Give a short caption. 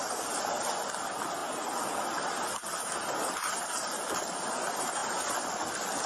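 Fast-moving flash floodwater rushing past close to the microphone: a loud, steady, churning rush of water.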